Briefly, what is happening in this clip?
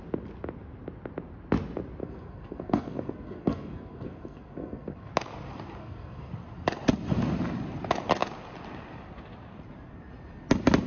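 Aerial fireworks going off: irregular single bangs and pops.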